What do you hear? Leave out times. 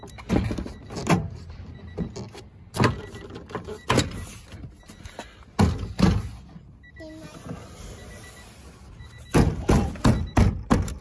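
Plastic door trim panel of a 1992 Honda Civic hatchback being fitted back onto the door.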